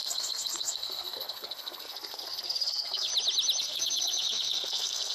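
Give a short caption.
A small songbird singing long phrases of very fast, high, rapidly repeated trilling notes.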